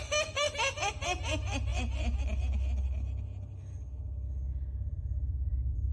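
Ghostly cackling laugh: a quick run of 'ha-ha' syllables, about four a second, falling in pitch and dying away after about three seconds. A steady low rumbling drone runs beneath it.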